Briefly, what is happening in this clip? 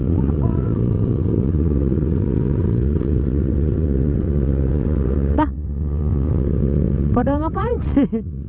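Sport motorcycle being ridden, heard from a camera on the bike: a steady rush of wind on the microphone with the engine running underneath.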